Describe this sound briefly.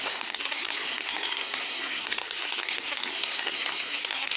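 Heavy rain pouring down onto a flooded dirt courtyard: a steady, dense hiss of drops splashing on standing and running water.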